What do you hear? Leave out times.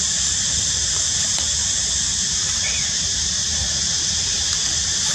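Steady high-pitched drone of an insect chorus, unchanging throughout.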